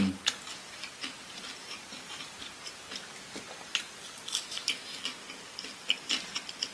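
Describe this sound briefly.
Close-miked chewing of fried cassava dipped in chili sambal: soft crunches and small wet mouth clicks.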